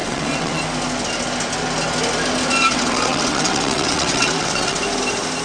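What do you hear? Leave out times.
Trolleybuses rolling past with horns sounding long, steady tones.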